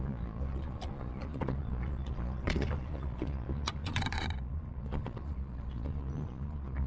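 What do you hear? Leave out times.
Fishing gear being handled in a kayak: scattered knocks and clicks of a rod, reel and landing net against the hull, over a steady low rumble.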